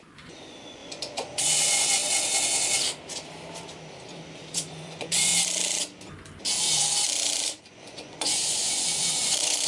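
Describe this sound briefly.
Cordless drill-driver with a hex bit running in about a dozen short bursts, driving screws through the Y-axis gantry plate into the aluminium extrusion and tightening them.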